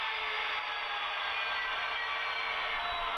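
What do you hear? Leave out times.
Soundtraxx Tsunami 1 sound decoder in an HO-scale Athearn Genesis SD70, playing diesel locomotive engine sound through the model's small speaker as the model runs.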